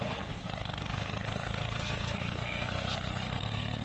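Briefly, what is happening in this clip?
Miniature DIY tractor running as it pulls a tine cultivator through sand: a steady low engine-like drone, broken by short dips a few times.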